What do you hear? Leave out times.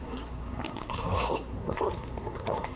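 Close-miked chewing of a mouthful of scone with nuts inside, with irregular soft crunches and mouth clicks.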